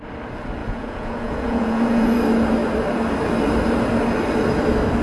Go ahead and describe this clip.
Sound effects > Vehicles
A Tram passes by
Tram, Passing